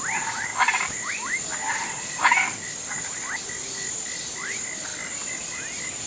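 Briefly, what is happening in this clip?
Chorus of marsh frogs and toads calling.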